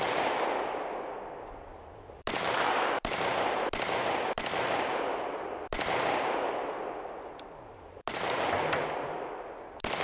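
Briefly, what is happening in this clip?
Arsenal SLR-104FR semi-automatic rifle in 5.45x39mm firing single shots.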